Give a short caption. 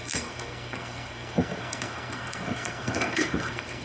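Posters and pictures being handled and pulled down from a bedroom wall: scattered light clicks, taps and rustles.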